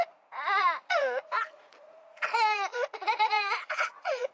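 A young boy laughing and giggling in quick high-pitched bursts, with a short pause about one and a half seconds in.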